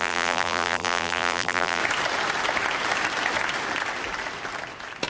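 Audience applauding, a steady dense clapping that fades towards the end.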